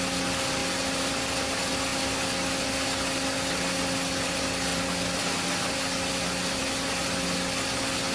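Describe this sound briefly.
Packaging-line machinery running past a hot melt glue valve: a steady mechanical hum and hiss with a low tone that pulses on and off irregularly.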